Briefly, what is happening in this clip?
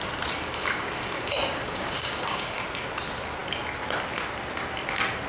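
Capybara eating corn kernels from a bowl: faint, irregular sharp crunches and clicks, about ten of them, a few with a brief high ring.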